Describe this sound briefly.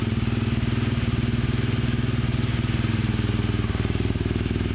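BMW R1200RS's 1170 cc boxer twin engine idling steadily, its pitch wavering briefly a couple of times.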